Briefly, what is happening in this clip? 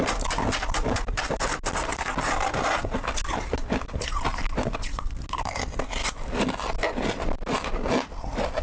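Hard ice and pink frost ice being bitten and chewed close to a clip-on microphone: a dense, irregular run of loud crunches and crackles.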